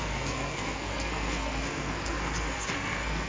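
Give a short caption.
Steady background din with a strong low rumble and a scatter of faint, light ticks.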